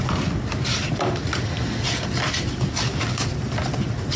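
Pages of a sticker book being flipped and handled: light paper rustles and scattered clicks, with one louder click about a second in.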